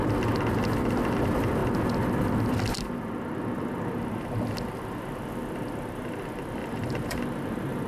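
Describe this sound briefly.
Car driving, heard inside the cabin: steady tyre and engine rumble.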